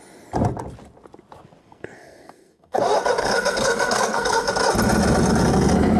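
A generator engine being started: a few clicks and a knock, then about halfway through it catches at once and runs steadily, growing louder near the end.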